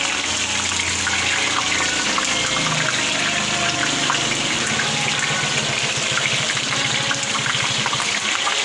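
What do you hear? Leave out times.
A whole fish deep-frying in hot oil in a pan, the oil sizzling and crackling loudly as it is ladled over the fish.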